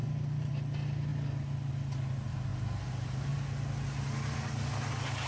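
Jeep Wrangler Rubicon's engine pulling at steady low revs as it crawls up a rock ledge. About four seconds in, a hiss rises over it.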